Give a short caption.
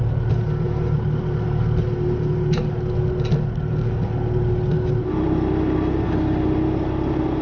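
Kubota M4062 tractor's 3.3-litre four-cylinder diesel running steadily under load while pulling a land roller over grass.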